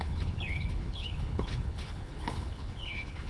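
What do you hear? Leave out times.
Tennis balls struck by rackets.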